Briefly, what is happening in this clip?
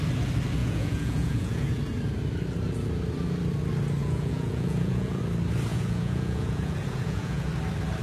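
Motorbikes of a convoy riding past, their engines running together in a steady mix with pitch sliding up and down as single bikes go by.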